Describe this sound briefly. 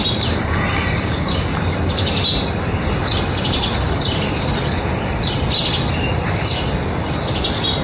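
Several birds calling.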